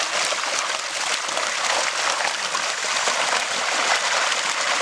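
Crowded Nile tilapia thrashing in shallow water as they are harvested from a broodstock pond: loud, continuous splashing and spattering of water.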